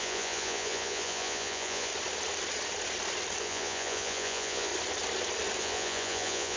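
Antique belt-driven grain threshing machine running during threshing: a loud, steady mechanical rattle and whir.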